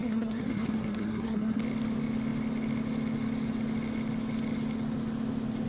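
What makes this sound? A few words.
machine hum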